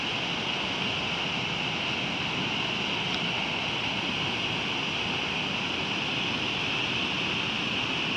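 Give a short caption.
Bhogatha waterfall swollen with flood water: a steady, unbroken rush of water pouring over the falls and churning through the river below.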